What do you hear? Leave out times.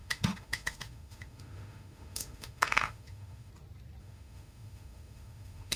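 Hard plastic parts of a clamp meter's jaw assembly clicking and clacking as they are turned and pried at in the fingers.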